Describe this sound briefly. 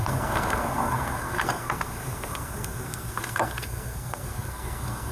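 Plastic clicks as wiring-harness connectors are pushed onto a Chevy Impala's new engine computer (ECM) and snapped home: a scattering of sharp clicks.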